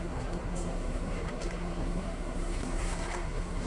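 A steady low rumble of background noise, with a few faint clicks and one sharper click about three seconds in.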